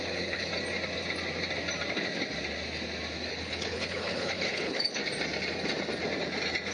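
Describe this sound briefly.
Crawler bulldozer's diesel engine running steadily under load, with steel tracks and metal parts clanking and rattling throughout.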